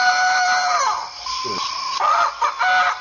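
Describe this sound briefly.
Rooster crowing: several long cock-a-doodle-doo calls in a row.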